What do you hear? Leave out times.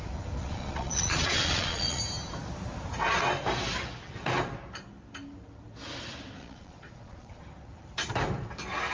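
Metal tools and brake parts clinking and clanking as they are handled.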